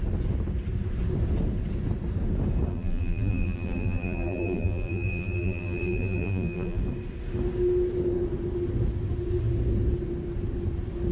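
Freight train of empty open-top coal cars rolling past with a steady rumble of wheels on rail. A high wheel squeal sounds from about three seconds in until past the middle, and a lower steady squealing tone grows stronger near the end.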